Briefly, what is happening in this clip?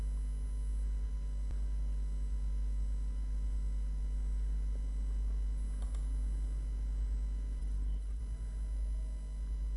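Steady low electrical hum with a faint buzz of evenly spaced overtones, unchanging throughout.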